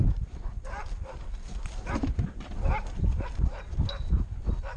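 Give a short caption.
A puppy running, heard close up from a camera on its harness: its breathing and dog noises come over a run of uneven knocks and thuds as the camera mount jolts with each stride.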